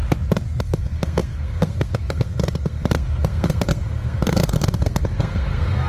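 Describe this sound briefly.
Fireworks bursting.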